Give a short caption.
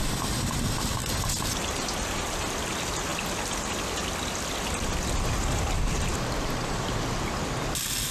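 Campfire crackling and hissing.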